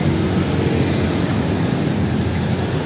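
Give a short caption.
Steady, loud roar of street traffic passing close by.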